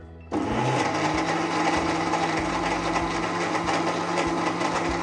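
Electric blender running on a jug of strawberry milkshake. The motor starts about half a second in with a quick rise in pitch, runs steadily and loudly, then cuts off at the end.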